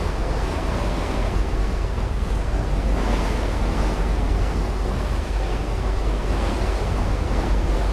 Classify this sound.
Sound effects > Other